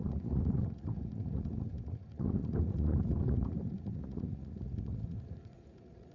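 Wind buffeting the camera microphone in uneven gusts, a loud low rumble that surges and eases off, dropping away near the end.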